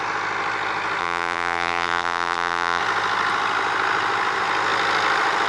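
1985 Fiat 640 tractor's four-cylinder diesel engine running steadily under load as it pulls a heavily loaded sugarcane trolley across a field, growing louder as it comes closer.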